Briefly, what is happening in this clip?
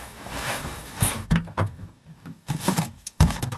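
Knocks and clicks of things being handled in a wooden kitchen cupboard, ending in a loud low thud as the cupboard door shuts, after which the sound drops away.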